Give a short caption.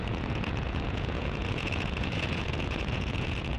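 Falcon 9 first stage's nine Merlin 1D engines at full thrust just after liftoff: a steady, deep roar of rocket noise that slowly fades as the rocket climbs away.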